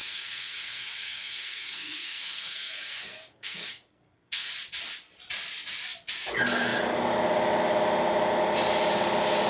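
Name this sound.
spray gun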